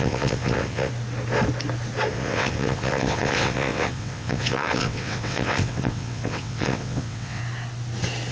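Handling noise from a handheld recording device held close up: irregular scratches, taps and rubs on the microphone over a steady low hum, with a louder rustle near the end.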